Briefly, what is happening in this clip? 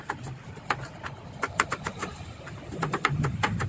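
A knife chopping on a plastic cutting board, quick runs of sharp taps.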